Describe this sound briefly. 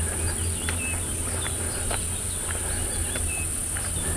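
Outdoor summer ambience of insects and birds: a steady high-pitched insect hum, with short bird chirps scattered through, over a low rumble.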